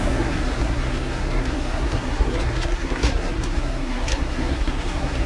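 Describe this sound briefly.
Erkunt tractor's diesel engine running steadily under load while pulling a harrow, heard from inside the cab, with scattered light clicks and rattles.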